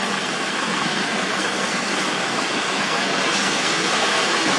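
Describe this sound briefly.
Steady background hiss.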